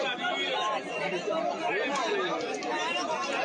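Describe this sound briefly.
A large crowd of spectators chattering, many voices overlapping into a dense, steady babble.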